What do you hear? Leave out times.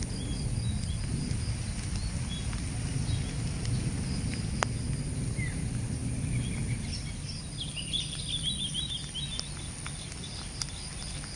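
Outdoor nature ambience after rain: a steady high-pitched insect drone.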